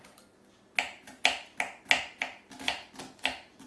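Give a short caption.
Kitchen knife chopping an onion on a wooden cutting board.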